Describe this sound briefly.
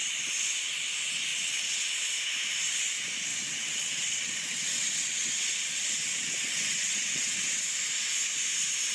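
Cessna Citation Mustang's twin Pratt & Whitney Canada PW615F turbofans at taxi power: a really loud, steady high-pitched whine and hiss.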